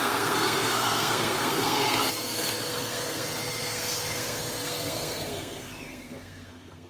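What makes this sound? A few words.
vacuum cleaner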